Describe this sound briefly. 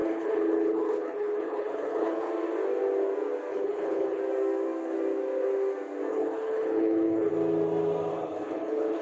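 Church choir singing a hymn in long held chords.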